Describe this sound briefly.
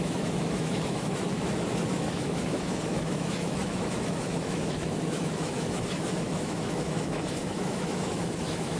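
Narrow-gauge steam locomotive 99 731 running.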